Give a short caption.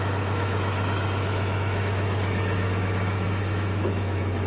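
International Harvester 856 tractor engine idling steadily, a constant low drone.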